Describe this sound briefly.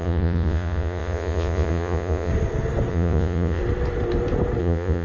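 Electric scooter ride: wind buffeting the microphone, with the Emove Cruiser's hub motor whining and rising slowly in pitch as it speeds up.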